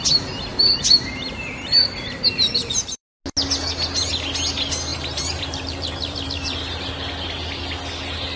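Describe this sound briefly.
Small warblers singing, two recordings one after the other.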